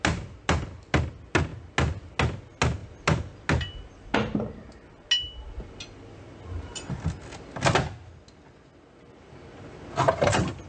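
Hammer knocking out old wall sheathing and framing: a rapid run of blows, about two to three a second, for the first four seconds, some with a short metallic ring. Then come a few single strikes, a loud crack near eight seconds, and a board cracking as it is pulled loose about ten seconds in.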